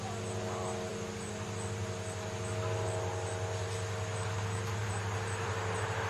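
Steady low hum of a motor vehicle engine, with tyre and road noise swelling from about one and a half to two and a half seconds in as traffic goes by.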